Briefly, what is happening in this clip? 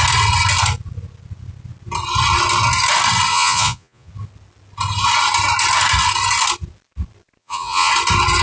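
Small metal balls rolling and scraping along a bent-wire track of a homemade battery-driven marble machine, with its wire spiral lift turning.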